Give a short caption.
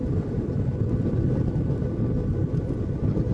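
Airliner cabin noise during takeoff: a steady, loud low rumble of the engines at takeoff power as the plane runs down the runway and climbs away.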